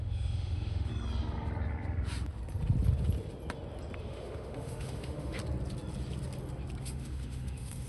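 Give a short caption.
Birds calling outdoors.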